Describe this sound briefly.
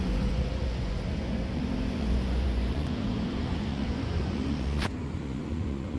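Steady city street traffic.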